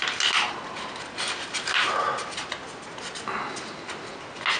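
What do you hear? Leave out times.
A sheet of paper being folded and creased by hand into a paper airplane: irregular rustling, crinkling and sharp creasing rubs.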